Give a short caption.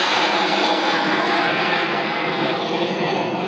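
Pilatus PC-24 business jet's twin Williams FJ44 turbofans at takeoff power as it climbs out overhead.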